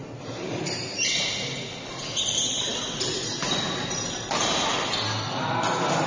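Badminton doubles rally: the shuttlecock is struck by rackets about once a second, with sneakers squeaking on the court floor between the hits, over a murmur of voices.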